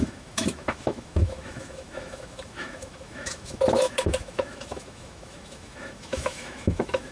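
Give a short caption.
Small hard parts and tools being handled on a workbench.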